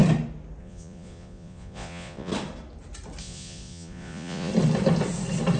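Glass tank and its wire-mesh lid being handled: a sharp knock as the lid comes off, a few light knocks, then a second or so of scraping and rubbing as the tank is tipped and set back down on the tile floor.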